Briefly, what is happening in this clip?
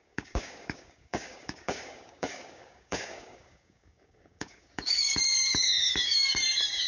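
A 500-gram consumer fireworks cake firing.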